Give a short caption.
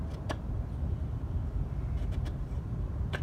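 Short, scattered clicks and scratches of a wooden marking gauge being set against a wood block, its sharpened screw-point cutter scribing a line into the wood, over a steady low rumble.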